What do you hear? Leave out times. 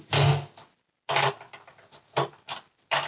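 Irregular clacks and knocks of hard plastic from the cyclone unit of a Dyson Cinetic Big Ball vacuum being handled, as its first stage is worked loose after its screws are out.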